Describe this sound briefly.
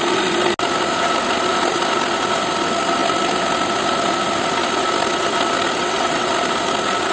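A CNC milling machine engraving a copper-clad circuit board, its slow spindle (top speed about 2150 rpm) turning a 0.2 mm engraving bit through the copper.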